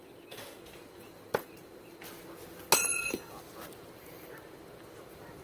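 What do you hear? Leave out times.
Throwing knives hitting a wooden target board with short, sharp thunks, four spaced apart.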